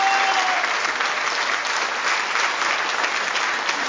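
Audience applauding steadily, with a brief steady tone sounding over the clapping at the very start.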